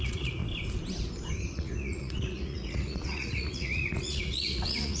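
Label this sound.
bird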